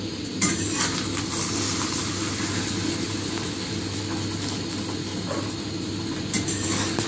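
Egg omelette sizzling as it fries in a small metal pan, louder from about half a second in, with the metal spatula clinking and scraping against the pan a few times.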